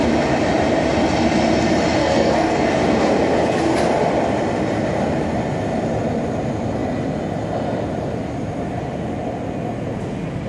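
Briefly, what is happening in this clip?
Berlin-Warszawa-Express passenger coaches rolling past in an underground station: a loud, steady rumble with thin squealing tones from the wheels.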